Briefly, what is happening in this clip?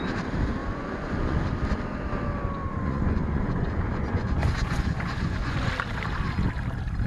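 Electric motor of an E-flite Apprentice RC floatplane running under power, heard from its onboard camera over a loud rush of wind and water noise as it taxis and lifts off the water.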